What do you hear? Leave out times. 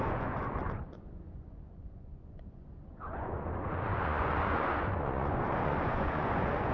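Wind and propeller wash buffeting the microphone of a camera riding on a radio-controlled plane in flight.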